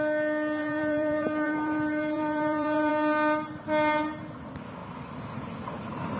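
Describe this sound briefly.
Electric locomotive's horn from a WAP-7.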